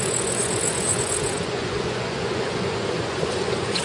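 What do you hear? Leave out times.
Steady rushing of flowing water, with a few faint high-pitched hissing patches that come and go and some small scattered clicks.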